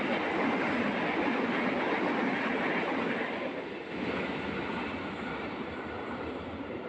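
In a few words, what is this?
passenger train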